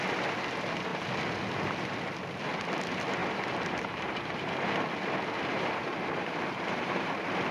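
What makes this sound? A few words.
rain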